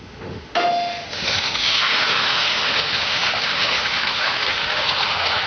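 An egg cracked sharply against a hot frying pan about a second in, then sizzling steadily in the hot fat as it fries.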